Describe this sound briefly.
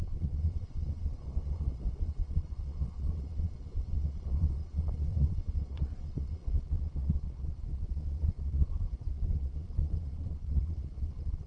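Low, irregular rumbling noise on a phone's microphone.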